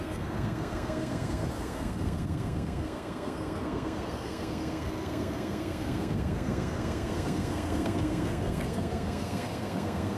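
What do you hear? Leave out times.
ICE 3 (class 403) high-speed electric multiple unit pulling away.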